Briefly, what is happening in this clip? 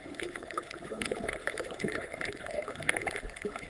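Underwater sound heard through an action camera's waterproof housing.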